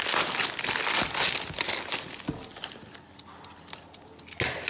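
Christmas wrapping paper crinkling and tearing as a small present is unwrapped by hand, in quick rustling bursts that thin out after about two and a half seconds. One louder sudden noise comes near the end.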